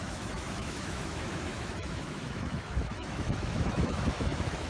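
Hurricane-force wind driving heavy rain: a steady, dense hiss of rain and wind.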